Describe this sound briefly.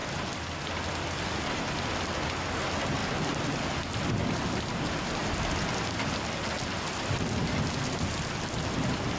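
Heavy rain pouring onto a gravel alley and its puddles, a steady hiss.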